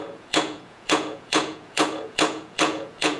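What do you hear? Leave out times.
A hammer strikes a drill bit used as a punch, driving an old rivet out of a tractor brake shoe.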